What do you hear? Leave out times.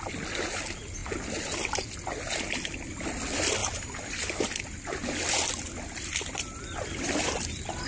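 Muddy floodwater rushing down a channel after heavy rain: a steady rushing noise.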